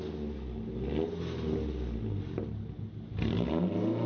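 Nissan 240SX's KA24 four-cylinder engine revved through a freshly fitted ISR cat-back exhaust with dual tips. The revs rise and fall in a few blips, with the sharpest rise about three and a half seconds in.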